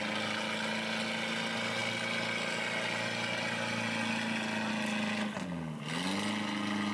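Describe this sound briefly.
Engine of an off-road Jeep running steadily while the vehicle is driven nearly submerged through deep water.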